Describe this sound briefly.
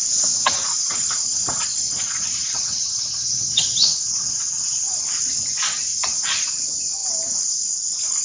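Steady, high-pitched insect chorus, with a few sharp clicks and brief short chirps scattered through it.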